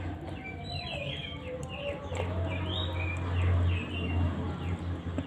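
Small birds chirping again and again, short quick falling chirps, over a low steady hum.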